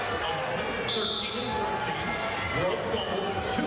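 Referee's whistle, one short steady blast about a second in, restarting the bout, over the chatter and calls of an arena crowd.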